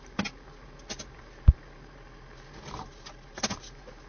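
A metal spoon clinking against a stainless-steel tray as cooked chicken pieces are lifted out of the paella pan: several sharp clinks, and one dull thump, the loudest sound, a little over a third of the way in.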